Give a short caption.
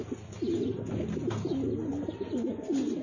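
Domestic racing pigeons cooing in the loft.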